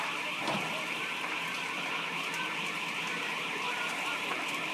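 Large building fire burning, with scattered crackles and pops over a steady high hiss, and one sharp crack about half a second in.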